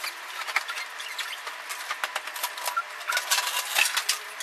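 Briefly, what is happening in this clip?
Honda GX120 single-cylinder engine running a WB20XT water pump at a steady speed.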